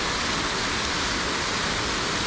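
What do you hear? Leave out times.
Loud, steady rush of white water from a rain-swollen mountain stream in flood, pouring through a waterfall.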